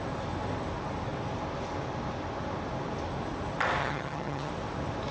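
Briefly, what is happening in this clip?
Steady background noise of an indoor table-tennis hall.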